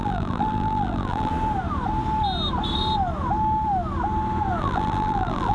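Ambulance siren wailing in a fast repeating cycle, each note held high and then sliding down, about one and a half times a second, over the low rumble of idling traffic.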